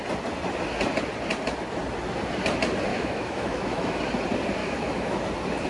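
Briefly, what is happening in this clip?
Metro-North New Haven Line electric multiple-unit commuter train passing on the near track: a steady rumble with an uneven run of wheel clicks over rail joints.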